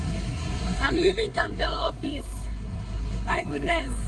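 A woman's high voice in short, wordless-sounding utterances, twice, over a steady low rumble of street noise.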